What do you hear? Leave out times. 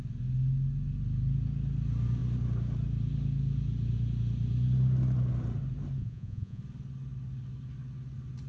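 Toyota FJ Cruiser's 4.0-litre V6 running at low revs under load as the truck crawls up over a large boulder.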